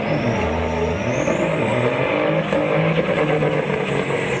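Diesel semi-truck engine running hard while the rear tyres spin in a burnout. A high whine rises over the first couple of seconds and then holds.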